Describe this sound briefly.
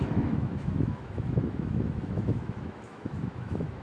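Low, uneven rumbling noise of moving air buffeting the camera microphone, rising and falling irregularly.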